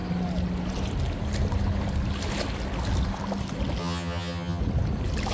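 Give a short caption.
Wind on the microphone and sea noise at the rocks, with a steady low motor hum underneath.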